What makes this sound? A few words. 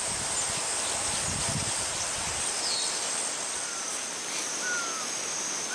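insects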